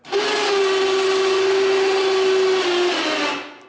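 Electric ATV winch reeling in its cable to lift a snow plow blade: a steady motor whine that starts just after the beginning. It dips slightly in pitch about three seconds in, stops briefly, and starts again near the end.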